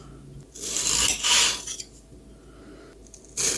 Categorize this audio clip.
Sound effects > Objects / House appliances